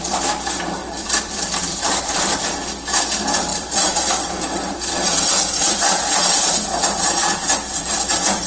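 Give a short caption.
Continuous dense clattering and scraping of small objects handled on a tabletop, with faint steady tones underneath.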